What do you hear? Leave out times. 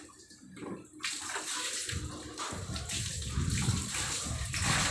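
Water poured over a dog and splashing onto a wet tile floor during a bath.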